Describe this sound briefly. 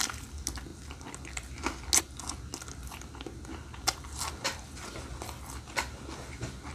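A person biting into a bacon cheeseburger with lettuce and chewing it close to the microphone.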